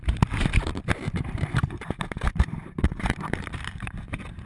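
Handling noise picked up by a GoPro camera inside a volleyball: hands gripping, turning and rubbing the ball's shell, giving many close knocks and scrapes.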